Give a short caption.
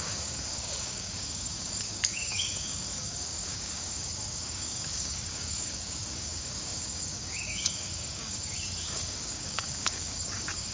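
Steady high-pitched drone of insects.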